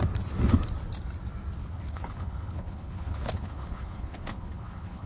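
Keys jangling on a key ring at the truck's steering-column ignition, with irregular small metallic clicks and jingles as the key is handled.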